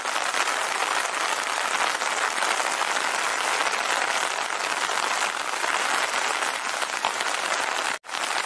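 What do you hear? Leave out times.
Steady rain, a dense, even patter and hiss.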